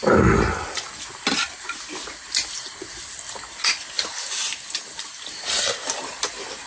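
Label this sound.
eating sounds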